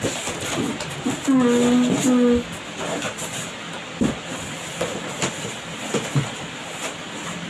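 A person's short two-part vocal sound, held on one pitch, about one and a half seconds in, followed by a few light knocks and taps.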